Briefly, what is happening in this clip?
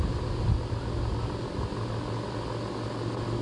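Wind rumbling on the microphone over a steady low hum, with a few faint clicks.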